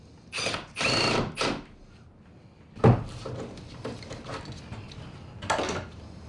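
Cordless drill running in two short bursts with a steady motor whine, followed by a sharp knock and lighter clicks and knocks of bar clamps being handled on the glued-up timber laminations.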